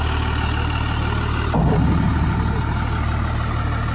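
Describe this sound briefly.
Tata 1618 4x4 tipper truck's diesel engine idling.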